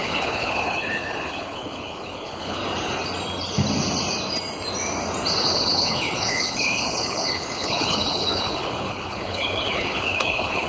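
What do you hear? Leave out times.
Birdsong.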